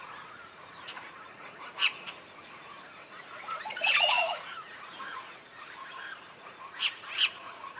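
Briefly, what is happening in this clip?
Montezuma oropendolas calling.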